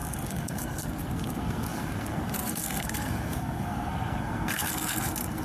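Scattered small crunchy clicks and scrapes from a baby macaque chewing food and moving over rocks, over a steady low rumble. A cluster of louder clicks comes about four and a half seconds in.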